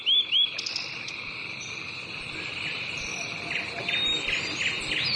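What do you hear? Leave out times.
Birds calling over a steady high insect drone that fades up from silence.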